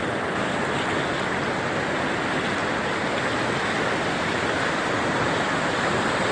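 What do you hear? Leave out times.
Fast-flowing floodwater rushing down a street: a steady, even rush of water.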